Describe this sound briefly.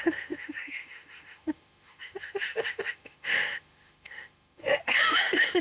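A person laughing in several bursts.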